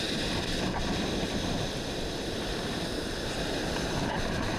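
Steady rush of surf and moving water, with wind buffeting the microphone.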